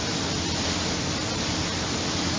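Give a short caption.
Loud, steady rushing of a boat's churning wake and propeller wash, with a low engine drone underneath.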